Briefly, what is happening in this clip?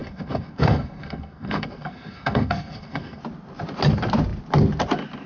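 Irregular sharp knocks, clicks and thunks of hands and tools working on a pickup truck's door and its inner trim panel, about a dozen hits.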